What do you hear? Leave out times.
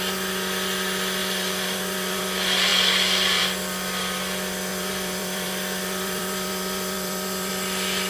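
Small airbrush compressor running with a steady hum.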